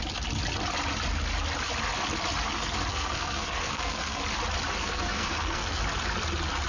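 Toilet flushing: water rushes into and swirls around the bowl in a steady rush that builds within the first second. It is a flush test of a freshly unblocked toilet, and the flush goes away freely.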